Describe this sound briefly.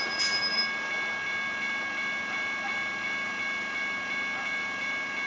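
Freight train hopper wagons rolling past at close range: a steady, loud rumble and rattle of wheels and running gear, with a few sharp clicks over the rail joints.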